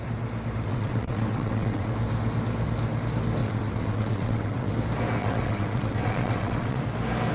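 Submerged arc welding machine running: a steady low hum with an even hiss over it, the hiss growing brighter near the end.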